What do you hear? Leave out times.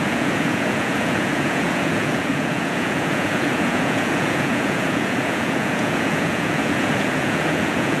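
A river flowing: a steady, even rush of water with no breaks.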